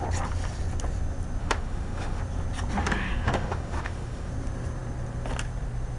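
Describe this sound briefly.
A steady low rumble with several short knocks and rustles as a paper sketch pad and a handheld camera are moved about.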